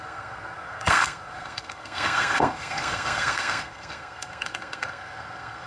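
Pneumatic stapler firing once about a second in, a single sharp crack as it drives a staple into the wooden frame. Softer handling noise follows, with one click and a few light ticks.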